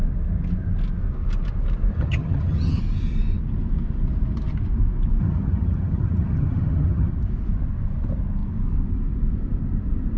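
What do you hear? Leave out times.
Steady low engine and road rumble of a Mercedes-Benz S550 heard from inside the cabin in city traffic, with a few sharp clicks and knocks.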